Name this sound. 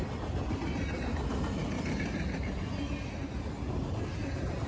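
freight train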